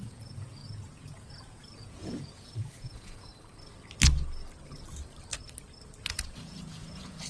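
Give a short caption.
Hands and pliers working on a corroded toy tractor model.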